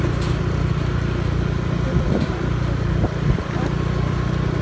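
Motorcycle engine running steadily at road speed, with a low wind rumble on the microphone.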